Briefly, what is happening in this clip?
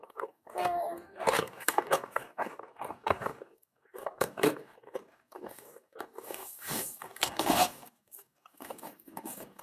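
White plastic electric fan parts being handled and fitted together: irregular clusters of knocks, clicks and rattles of hard plastic, with short pauses between them.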